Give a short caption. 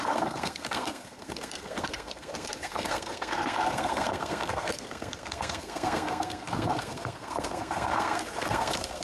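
Segway X260 electric dirt bike riding down a rocky dirt trail: an uneven rush of tyre and ride noise with frequent sharp knocks and clatter as it goes over stones and ruts.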